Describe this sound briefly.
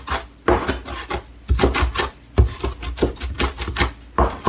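Mezzaluna mincing knife chopping leafy greens on a plastic cutting board.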